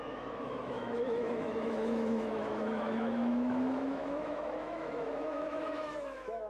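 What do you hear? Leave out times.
A sudden crash as two A1GP open-wheel race cars collide.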